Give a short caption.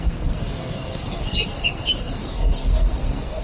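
Birds chirping and singing outdoors at dusk, many short calls overlapping, over an irregular low rumble.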